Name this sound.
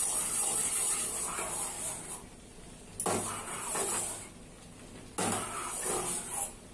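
stirring spoon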